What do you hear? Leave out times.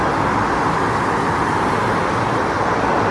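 City street traffic noise: a steady wash of passing motor vehicles and tyres on the road.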